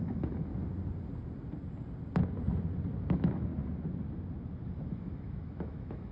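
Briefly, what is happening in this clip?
Aerial fireworks shells bursting.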